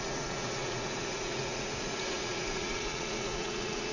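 A crankshaft grinder's wheel grinding the outside diameter of a stainless engine valve: a steady hiss over a constant hum. The wheel is feeding in the last ten thousandths toward its stop before sparking out.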